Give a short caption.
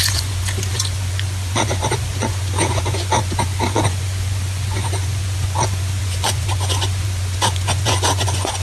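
Glass dip pen scratching and ticking on grid paper in short, irregular strokes as cursive words are written, over a steady low hum.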